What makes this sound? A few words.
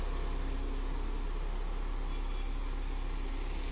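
road roller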